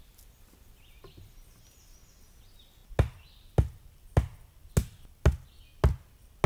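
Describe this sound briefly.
Wooden posts being pounded into the ground.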